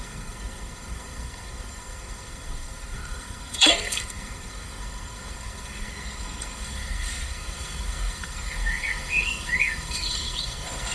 refrath, lustheide, garten, feuerschale
soundmap: refrath/ nrw
sonntags nachmittags garten atmosphäre, verkehrsresonanzen, vögel, steine fallen in die wasser gefüllte feuerschale
project: social ambiences/ listen to the people - in & outdoor nearfield recordings